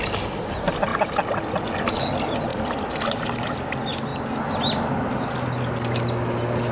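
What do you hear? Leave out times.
A hooked crucian carp splashing at the water's surface while being played on a pole rod.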